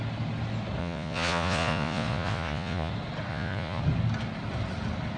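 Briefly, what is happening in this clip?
Peterbilt 320 garbage truck's diesel engine running low and steady, with several sharp air-brake hisses.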